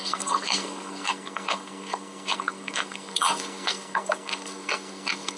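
A person chewing a mouthful of fresh salad, a string of short crisp crunches at about two or three a second, one louder crunch a little before the middle.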